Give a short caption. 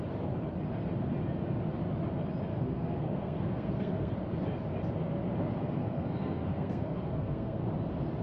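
Running noise of a Mitre line Tigre-branch commuter train heard from inside the carriage: an even rumble with a steady hum and a few faint ticks.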